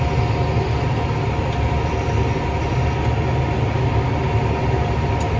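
Tractor's diesel engine running steadily, heard from inside the cab: an even low rumble with a few steady humming tones above it.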